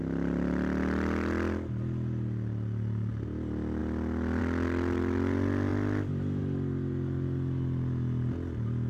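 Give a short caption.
Royal Enfield Interceptor 650's parallel-twin exhaust under way. Its pitch climbs as the bike pulls through the gears and drops back at each shift, several times over, with stretches where it eases off and the pitch falls.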